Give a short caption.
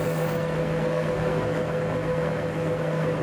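Electric locomotive heard from inside its cab, running slowly at a steady speed with a steady whine and a low hum.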